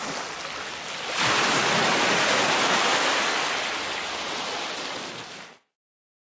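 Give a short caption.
Sea waves breaking and washing up a beach.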